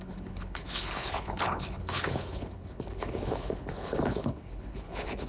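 Paper pages of a large printed workbook being turned and smoothed flat by hand: a run of soft rustles and light slaps between about a half and four and a half seconds in.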